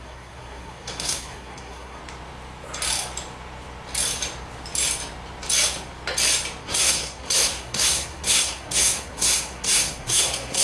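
Socket ratchet clicking on its return strokes as the 19 mm rear axle nut of a Honda Grom is loosened: a few scattered strokes at first, then a quick, even run of about two strokes a second through the second half.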